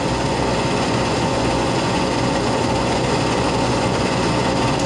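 Steady mechanical whirring hum of a running 8 mm film projector, even and unchanging, with a small click near the end.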